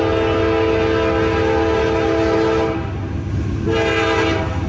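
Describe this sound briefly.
Norfolk Southern freight locomotive's multi-chime air horn sounding a long blast, a short one and another long one, the grade-crossing signal, over the low rumble of the approaching diesel train.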